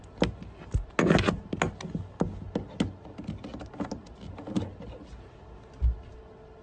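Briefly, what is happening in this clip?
Irregular clicks, taps and scrapes of a plastic charger plug being fumbled against a wall outlet, mixed with knocks of the phone being handled.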